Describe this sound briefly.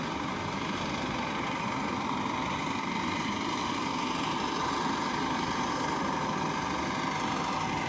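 Coast Guard helicopter close overhead: a steady, loud beat of the main rotor under a high turbine whine.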